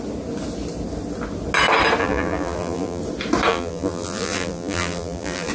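Metal spoon scraping the pulp and seeds out of a halved bottle gourd on a wooden cutting board. There is a sharp clink about one and a half seconds in, and a few lighter knocks come later.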